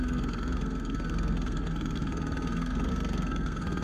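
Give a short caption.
Loncin small gasoline engine of an outrigger racing boat running loud and steady close to the microphone.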